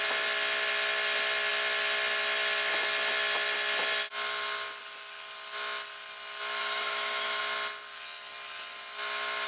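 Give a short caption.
Small vertical belt sander running with a steady motor hum while the steel nail file of a multitool is ground against the belt, shaping it into an awl. The grinding hiss stops and starts as the steel is pressed on and lifted off in repeated passes, with several short pauses.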